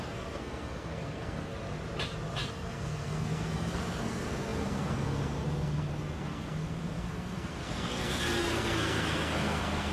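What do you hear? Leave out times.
Pilatus PC-12's single turboprop at takeoff power, growing louder as it rolls toward and past.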